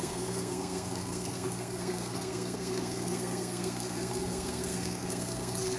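Steady running water in an aquarium, from the tank's water flow, with a low, even hum underneath.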